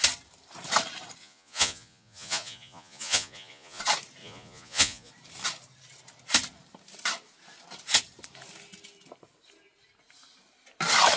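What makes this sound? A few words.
knocking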